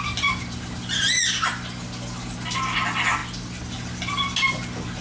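Indian ringneck parakeet calling in short bursts: a chirp at the start, a wavering high-pitched call about a second in, a rasping chatter around three seconds, and another short chirp near the end.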